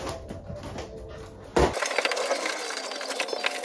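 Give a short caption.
Cardboard shipping box being opened by hand, with a few loud knocks and thumps as the flaps are pulled and the box is handled.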